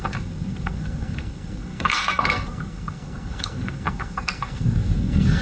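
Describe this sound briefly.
Scattered metallic clicks and taps as an MSD distributor is twisted and worked down into a Ford V8 block.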